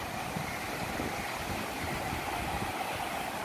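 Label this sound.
surf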